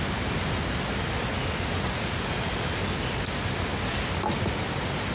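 Steady rushing of a nearby stream, with a thin, steady high-pitched tone over it. A faint click comes about halfway through, and a short sharp sound about three-quarters of the way in.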